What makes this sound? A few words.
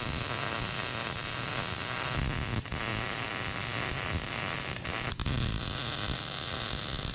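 welder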